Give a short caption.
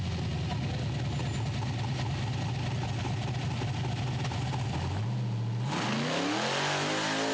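Rock-bouncer buggy engine at full throttle, held at high revs throughout.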